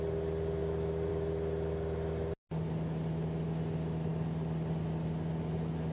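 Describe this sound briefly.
Small plane's piston engine and propeller running steadily, heard from inside the cockpit.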